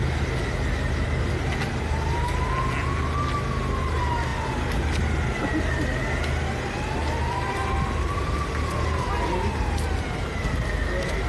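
An emergency-vehicle siren wailing, its pitch slowly rising and falling about every five seconds, heard over a steady low hum of street traffic.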